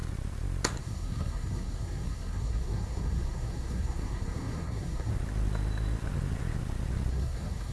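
A computer keyboard is tapped a few times: one sharp key click about half a second in, then a few faint taps, over a steady low hum.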